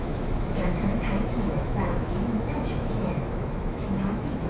Taipei Main Station, Taiwan - Platform
walking in the Platform, Zoom H4n+ Soundman OKM II